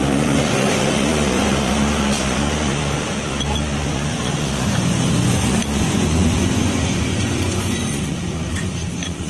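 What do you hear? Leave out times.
Metal knocks and clinks as an old shock absorber shaft is used as a drift to drive a worn swingarm bushing out of a Honda Vario scooter's engine case, over a steady low rumble.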